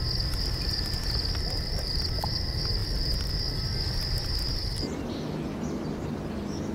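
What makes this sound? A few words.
cricket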